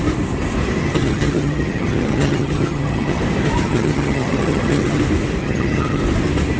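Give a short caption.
Tank cars of a freight oil train rolling past close by: a steady rumble of steel wheels on rail, with the repeated clicks of wheels passing over rail joints.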